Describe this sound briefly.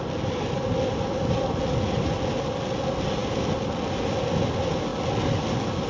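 Wind rushing over a handlebar-mounted camera's microphone, with the rumble of bicycle tyres on asphalt, growing louder as the bike coasts faster downhill.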